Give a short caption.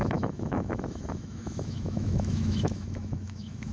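Wind buffeting a phone's microphone, a steady low rumble, with a few scattered sharp taps such as footsteps on a concrete path.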